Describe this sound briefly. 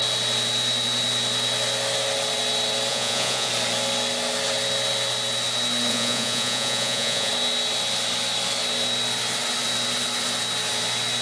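Bosch GET 75-150 eccentric sander with a mesh sanding disc running steadily against a pine board, a constant high whine over the motor's hum.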